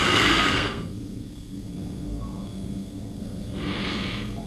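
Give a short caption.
A sleeping man breathing slowly through his nose, several separate breaths.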